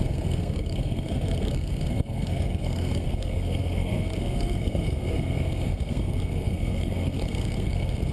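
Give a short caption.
2009 Ural Patrol sidecar motorcycle's air-cooled flat-twin engine running steadily at a constant cruising pace, with a steady haze of road and wind noise over it.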